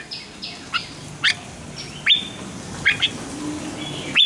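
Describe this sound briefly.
Red-whiskered bulbuls singing.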